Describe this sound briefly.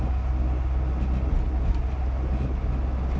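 Steady engine and road rumble heard from inside a car driving on a highway.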